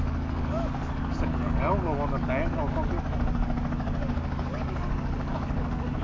Zuschauerstimmen und startende Flugzeuge.
Audience voices and starting airplanes.